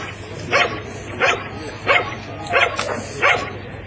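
Protection-sport dog barking steadily at the blind: single sharp barks about every 0.7 s, six or seven of them. This is the bark-and-hold, in which the dog guards a helper hidden in the blind.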